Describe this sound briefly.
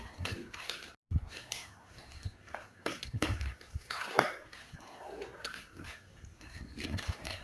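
Metal spoon and fork clicking and scraping against a plastic tray while gathering instant noodles, with close-up chewing of a mouthful of noodles. The sharp clicks come irregularly throughout, with soft mouth sounds in between.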